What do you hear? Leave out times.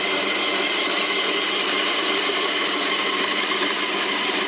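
Electric vegetable grater's motor running steadily as it shreds carrot, an even hum with no break.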